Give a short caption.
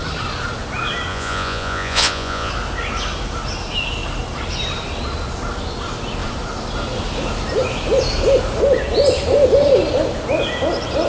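Outdoor bird ambience.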